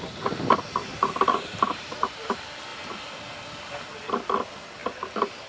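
Handling noise from a handheld camera being moved: irregular light clicks and knocks in two clusters, over a steady hiss.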